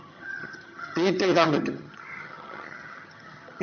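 Crows cawing in the background, faint and intermittent, with one louder call or short spoken sound about a second in.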